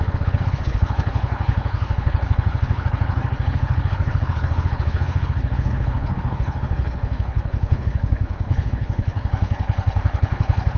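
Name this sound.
motorcycle engine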